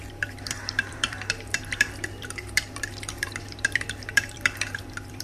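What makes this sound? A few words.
spoon on glass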